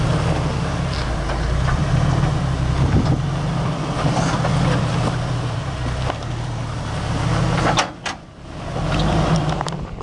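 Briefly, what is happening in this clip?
Lifted Jeep Wrangler's engine running steadily at low revs as it crawls over boulders, with occasional knocks from the tyres and rocks.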